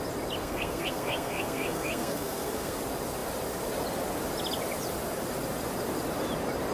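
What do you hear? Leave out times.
Steady outdoor rushing noise, like wind over an open field.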